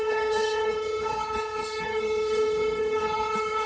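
A shofar (ram's horn) blown in one long, loud blast on a single steady note.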